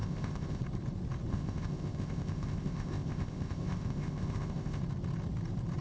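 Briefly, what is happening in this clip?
Steady cabin noise of a Boeing 777-300ER in climb: the drone of its GE90-115B engines at climb power and the rush of air over the fuselage, heard from a window seat over the wing. A deep, even rumble that does not change.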